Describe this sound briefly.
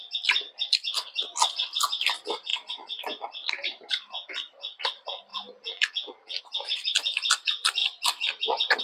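Close-up eating sounds: wet chewing, lip smacks and fingers squishing rice as a man eats rice and fish by hand.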